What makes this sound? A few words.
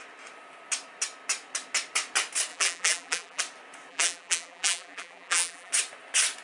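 knife cutting paper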